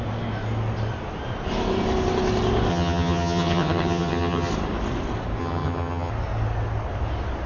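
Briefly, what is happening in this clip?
Road traffic passing.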